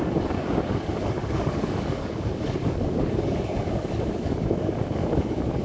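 Heavy storm surf breaking and washing up the beach, with strong wind rumbling on the microphone.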